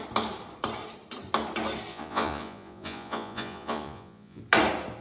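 Metal spoon clinking and scraping against a steel pan as cashews are stirred in ghee: a string of irregular clinks, two or three a second, with two louder strikes near the end.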